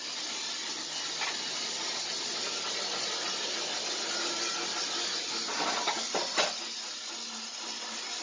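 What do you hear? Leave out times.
Electric Wood-Mizer LT15 band sawmill running, its blade sawing through a log with a steady high hiss and whine.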